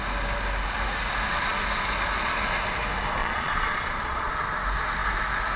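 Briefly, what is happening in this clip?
Steady rush of wind on the microphone and tyre noise from an e-bike riding along a highway shoulder, with cars passing in the opposite lane.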